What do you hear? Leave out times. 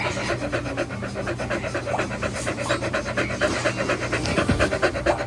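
A dog licking and panting right at the microphone: a quick, steady run of wet licks and short breaths.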